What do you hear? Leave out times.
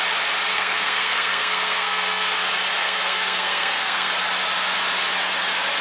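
Kubota ARN460 rice combine running, its diesel engine and machinery giving a steady drone with a constant low hum as it crawls through the paddy on its tracks.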